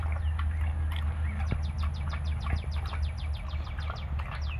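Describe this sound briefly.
A dog lapping milk from a stainless steel bowl.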